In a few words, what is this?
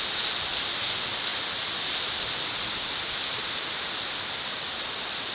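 hiss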